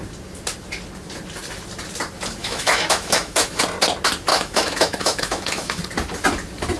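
A few people clapping by hand, starting about two and a half seconds in as a quick run of separate sharp claps, about four or five a second, over a faint steady hum.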